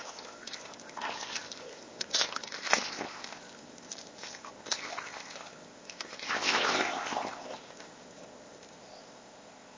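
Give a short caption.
Kayak paddle strokes: the blades dip and pull through calm river water in irregular splashes and swishes.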